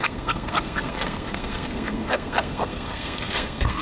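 Forest sounds: a scattered run of short, sharp clicks and ticks, quicker at first and then sparser, with one louder, deeper snap near the end.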